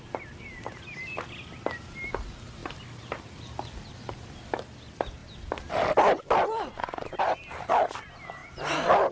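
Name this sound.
dog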